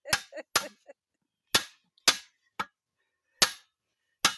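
Hammer striking the steel split locking ring of a 16-inch split-rim truck wheel, about seven sharp metallic blows at uneven intervals, driving the ring down into its seat on the rim.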